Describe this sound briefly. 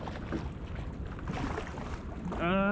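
Strong wind buffeting the microphone over choppy sea water.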